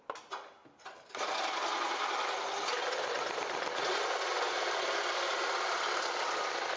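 A few light knocks, then a Sawzall reciprocating saw starts about a second in and runs steadily. Its blade is cutting slowly through the silicone seal between a granite countertop and the cabinet beneath.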